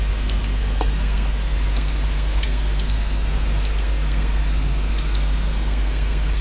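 Several faint, scattered computer mouse clicks over a steady low hum and hiss.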